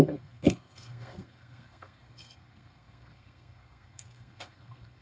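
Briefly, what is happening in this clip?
Scattered light clicks and taps of a nail-art pick-up tool against a triangle tray of tiny beads as beads are picked up.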